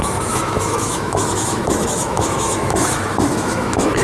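Marker pen writing on a whiteboard: faint strokes of the felt tip, with light taps about every half second as figures are drawn.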